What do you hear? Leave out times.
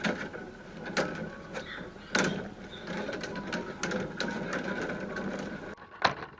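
Thin split-bamboo strips being woven by hand, rustling and scraping against each other and the concrete floor, with many irregular clicks and taps as the strips are bent and threaded.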